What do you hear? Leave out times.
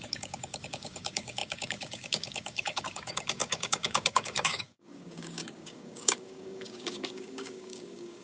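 Vegetables sizzling in hot oil in a frying pan, with a wooden spoon stirring and scraping against the pan.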